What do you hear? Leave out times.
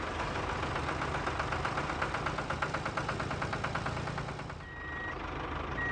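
A truck's diesel engine running with a fast, even pulse.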